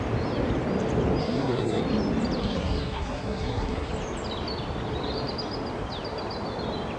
erkrath, neandertal, flughimmel
flugzeugüberflug am morgen im frühjahr 07 - flugachse flughafen düsseldorf
soundmap nrw:
social ambiences/ listen to the people - in & outdoor nearfield recordings